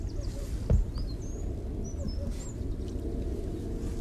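A sharp knock about a second in and a softer one near the end, over a low steady rumble, with small birds giving short high chirps in the first half.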